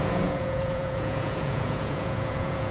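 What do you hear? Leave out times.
Crane truck's engine running steadily with a constant hydraulic whine.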